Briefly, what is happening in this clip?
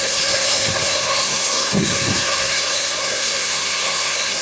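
Homemade quadcopter's brushless motors and propellers buzzing steadily as it hovers and manoeuvres, the pitch wavering slightly.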